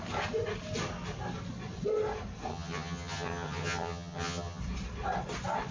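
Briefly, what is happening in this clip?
St. Bernard dogs barking and whining in a series of short calls.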